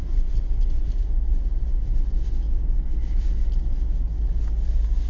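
Steady low rumble of a Ford Fiesta driving on hard-packed beach sand, with engine and tyre noise heard from inside the cabin.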